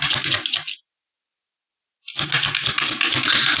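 A deck of tarot cards being shuffled by hand: quick, light clicking and rustling of card stock. It breaks off about a second in for a second of dead silence, then resumes.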